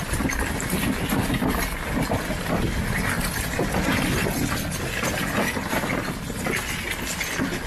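Bicycle riding over a rough track: a steady low rumble with frequent irregular knocks and rattles as the bike jolts over bumps.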